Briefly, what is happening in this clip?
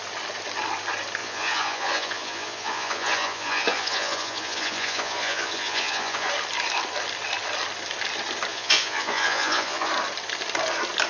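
Red curry paste frying in coconut cream in a pan: a steady sizzle and crackle as the cream is fried until its oil separates.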